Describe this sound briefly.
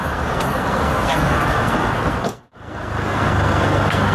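Street traffic noise from car engines on a city street.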